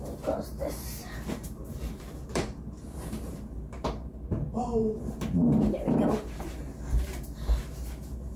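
A room door being swung shut, with a pitched creak for about a second around five and a half seconds in, amid scattered light knocks.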